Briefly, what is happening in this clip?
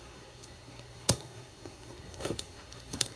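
Fingers handling a metal watch bracelet and picking at its hang tag and protective plastic film: faint, scattered small clicks and ticks.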